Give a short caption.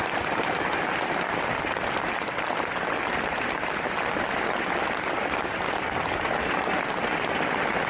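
Large crowd applauding steadily, many hands clapping without a break.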